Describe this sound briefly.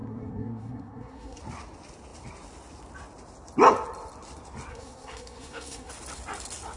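Beauceron barking at sheet-draped 'ghost' figures.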